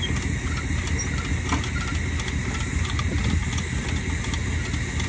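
Truck engine idling steadily, with a few faint clicks scattered over it.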